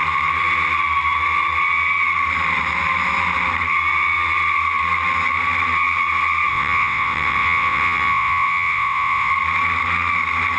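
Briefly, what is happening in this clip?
Quadcopter's electric motors and propellers running with a steady, slightly wavering whine in flight.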